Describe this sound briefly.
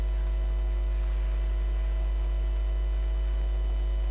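Steady electrical mains hum: a constant low buzz with a ladder of steady overtones at an unchanging level.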